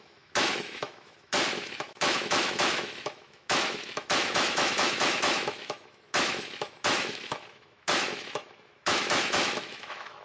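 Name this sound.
rifle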